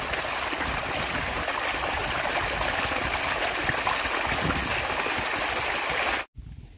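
Water gushing from a pipe into a concrete cattle trough: a steady splashing rush that cuts off suddenly near the end.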